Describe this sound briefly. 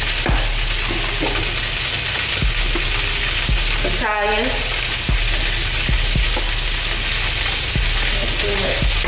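Food sizzling steadily in a hot frying pan while it is stirred.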